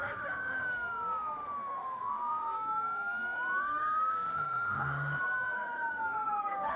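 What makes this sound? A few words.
siren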